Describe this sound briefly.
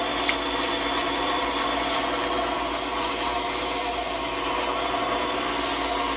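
Wood lathe running steadily while abrasive paper is held against the spinning wooden spinning-wheel bobbin, giving a rubbing hiss that comes and goes with each pass.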